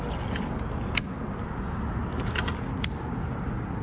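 A few sharp clicks from a fishing rod and baitcasting reel being handled, over a steady low rumble.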